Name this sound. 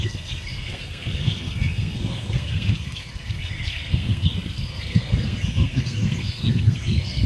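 songbird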